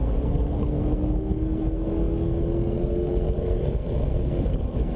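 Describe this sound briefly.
Chevrolet Corvette V8 heard from inside the cabin under hard driving on a race track, over dense road and wind rumble.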